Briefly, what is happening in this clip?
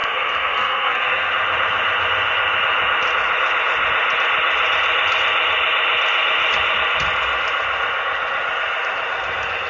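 Model railroad locomotives running on the layout.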